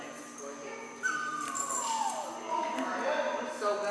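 Dog whining: a long high whine sliding down in pitch about a second in, followed by shorter whines.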